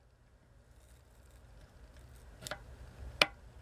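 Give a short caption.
Small hand opener working around the lid of a sealed metal ammunition tin (spam can), giving a dozen or so sharp, irregular metal clicks as it bites and levers into the tin.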